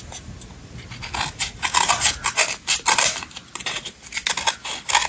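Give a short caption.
Small scissors snipping along the edge of a laser-cut wood wall panel, trimming off overhanging paper wallpaper.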